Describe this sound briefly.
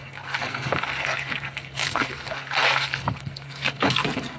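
Sea water lapping and splashing against the hull of a small outrigger canoe in irregular surges, over a steady low hum.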